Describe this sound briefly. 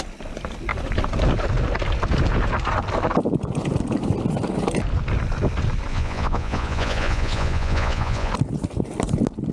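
Green Vitus Sommet 29 enduro mountain bike ridden fast down a loose, rocky trail: tyres crunching over stones and the bike rattling with many small knocks, under heavy wind buffeting on the camera microphone.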